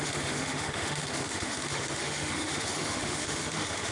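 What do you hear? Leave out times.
ZID 4.5 single-cylinder engine just started and running.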